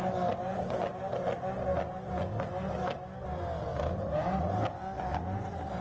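Tuned import sports car engines running and revving as cars pull away, with irregular sharp cracks throughout.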